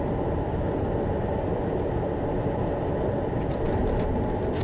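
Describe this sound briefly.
Car driving, heard from inside the cabin through a dashcam: a steady low rumble of engine and tyres on the road.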